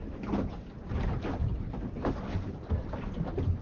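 Water lapping and slapping against the hull of a small boat at rest, with wind on the microphone and a few light, irregular knocks.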